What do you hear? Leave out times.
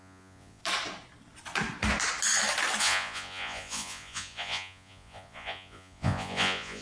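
Sharp hard-plastic clicks and clacks as a Dyson upright vacuum's orange cyclone assembly and clear dust bin are handled and pulled apart.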